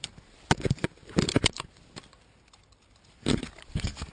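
Irregular crunching and crackling of footsteps through crusted snow and dry brush, in three short clusters, with stiff stems scraping past.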